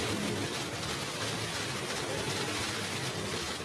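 Many camera shutters clicking rapidly and overlapping into a steady crackle.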